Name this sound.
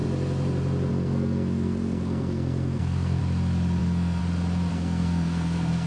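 car engine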